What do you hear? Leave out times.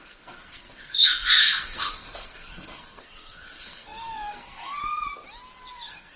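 Japanese macaques calling: many short coo calls, each arched in pitch, overlapping throughout.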